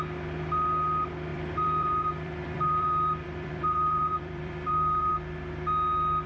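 Excavator's backup alarm beeping about once a second, each beep about half a second long, over its engine running steadily.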